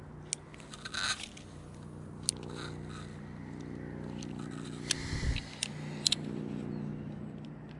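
Ultralight spinning reel being cranked at a steady pace, its gears giving a steady low whir while a jig is retrieved, with a few sharp clicks and one low thump about five and a half seconds in.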